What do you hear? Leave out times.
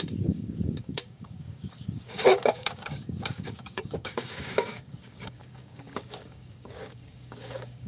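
A kitchen knife scoring deep cuts into a skinned rabbit carcass, making irregular clicks and scrapes as the blade knocks and drags against a steel tray.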